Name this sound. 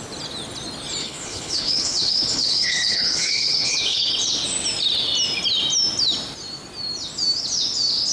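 bird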